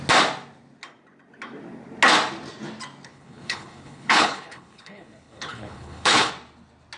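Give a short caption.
Steel hammer blows, metal on metal, on the pivot pin of a grapple bucket's hydraulic cylinder.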